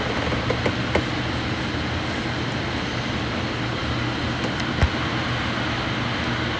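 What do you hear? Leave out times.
AirTrain JFK people-mover car running along its guideway, heard from inside the car: a steady rolling rumble and hum.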